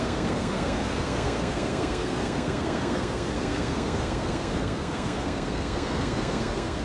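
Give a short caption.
Ocean surf surging into a narrow rock inlet and breaking against its walls: a continuous rushing wash of churning sea water.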